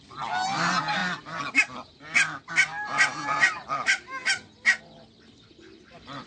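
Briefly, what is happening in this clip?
A flock of African geese honking.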